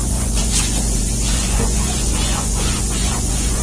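A steady hiss over a low, even machine hum: detailing equipment running in the background.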